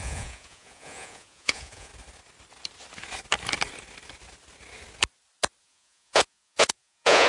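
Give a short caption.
Handling of an AR-style rifle with a drum magazine, scraping with a few sharp clicks.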